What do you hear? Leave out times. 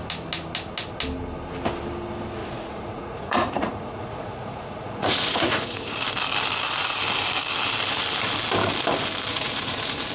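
A quick run of sharp clicks.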